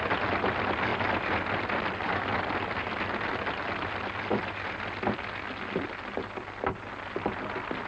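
Audience applauding. The clapping slowly dies away, and a few separate claps stand out in the second half.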